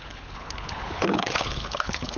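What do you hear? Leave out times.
Plastic toys cracking and crunching one after another as a car's tyre rolls over them.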